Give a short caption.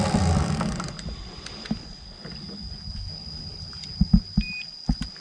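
Low rumble and knocks of handling and wind noise on a body-worn camera while an angler plays a fish on a rod, under a steady high-pitched whine.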